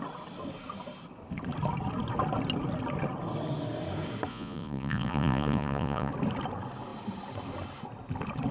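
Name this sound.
scuba breathing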